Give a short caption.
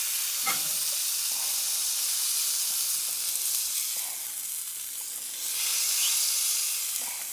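Ground-beef smash burgers sizzling on a hot soapstone griddle as they are pressed flat with a steel spatula. The high hiss of the sizzle rises and falls in waves.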